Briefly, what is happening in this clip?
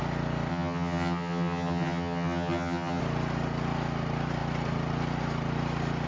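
Small gasoline engine of a log splitter running steadily at a constant speed.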